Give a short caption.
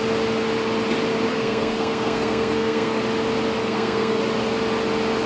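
Steady mechanical hum and even hiss of a ventilation fan, with no change in level.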